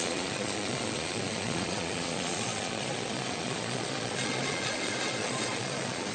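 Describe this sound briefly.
Diesel bus engines running steadily in a terminal.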